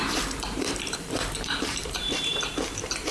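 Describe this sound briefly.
Close-miked chewing and crunching of a fried cheese spring roll dipped in chutney: many small crackles.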